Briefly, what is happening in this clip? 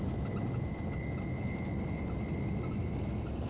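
Truck engine and road noise heard from inside the cab while cruising on the highway, a steady low rumble. A thin high whine comes and goes over it.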